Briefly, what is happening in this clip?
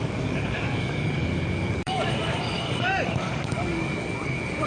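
Outdoor football-pitch ambience.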